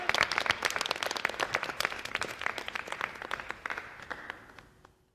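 Applause from a group of people clapping, fading out over about five seconds, in approval of the demands just read out.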